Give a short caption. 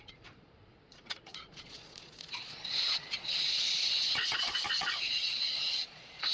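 Electric arc welding in bursts.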